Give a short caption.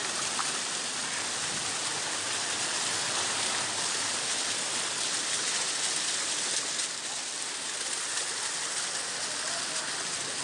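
Mountain stream water rushing and splashing down over boulders close by: a loud, steady rush.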